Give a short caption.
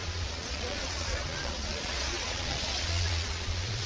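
Fireworks on a pyrotechnic castle wheel burning, with a steady loud hiss of spark-throwing fountains.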